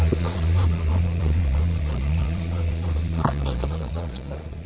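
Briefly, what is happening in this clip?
A dog panting near the microphone.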